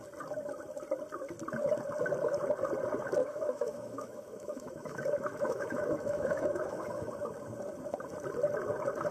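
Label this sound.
water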